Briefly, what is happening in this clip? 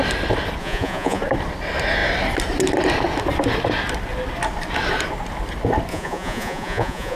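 Scattered clicks, knocks and rustling from climbing gear and the wooden tree platform as a climber moves around the tree on a high-ropes course.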